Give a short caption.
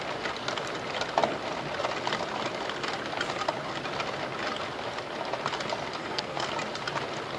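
Steady rain falling, with many scattered drops ticking sharply through a soft even hiss.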